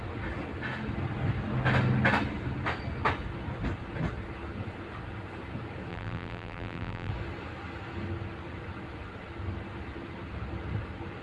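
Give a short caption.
Passenger train running, heard from inside the coach.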